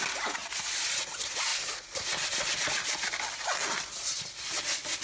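Rustling and rubbing of a diamond painting canvas being rolled up around a foam tube, in short scratchy strokes, with a short squeak about three and a half seconds in.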